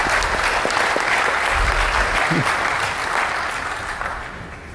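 Audience applauding, a dense patter of many hands clapping that thins and fades out over the last second or so.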